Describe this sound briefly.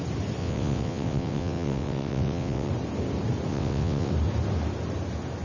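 Sea surf breaking and washing up the sand: a steady rushing hiss with a fluctuating low rumble.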